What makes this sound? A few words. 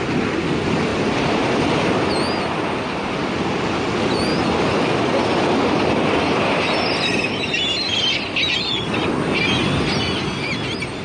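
sea waves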